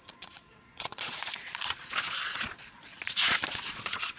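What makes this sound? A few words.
book pages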